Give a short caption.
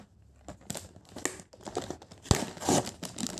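A cardboard gift box is handled and torn open along its flap in irregular spells of tearing and rustling.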